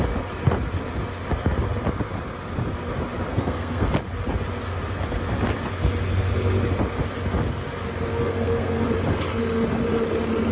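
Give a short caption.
Motorcycle riding at speed on a highway: its engine runs steadily under a constant rush of road and wind noise, with a truck's engine just ahead, and a few faint sharp ticks.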